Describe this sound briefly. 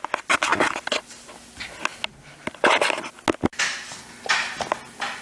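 Handling noise from a handheld camera being moved about: irregular knocks, clicks and rustles as things are handled on a table.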